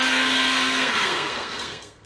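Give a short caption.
Small electric blender running at a steady high speed, grinding eggshells.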